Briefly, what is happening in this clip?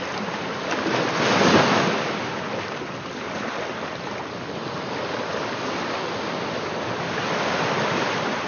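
Ocean surf.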